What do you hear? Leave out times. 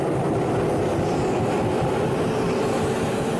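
Keihan 7200-series electric train pulling away.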